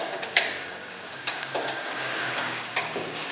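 A few light, irregular clicks and taps from hands working on the wiring inside a metal inverter cabinet, over a faint room hiss.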